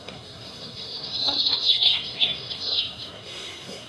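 Birds chirping, with a rapid high trill and short falling chirps from about a second in to about three seconds in. This is birdsong setting an outdoor picnic scene.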